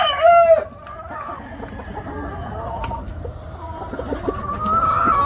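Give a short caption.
Chickens clucking steadily.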